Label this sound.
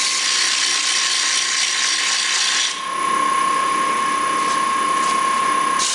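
wood lathe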